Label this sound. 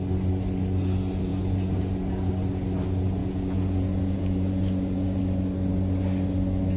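motor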